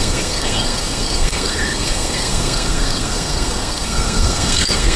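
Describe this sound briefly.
Crickets trilling steadily in a fast, even pulse, with faint short bird chirps.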